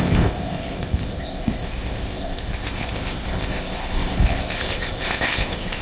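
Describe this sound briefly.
Dry fallen leaves rustling and crackling faintly as they are stirred underfoot and by hand, with a few sharper crackles later on, over a steady high hiss.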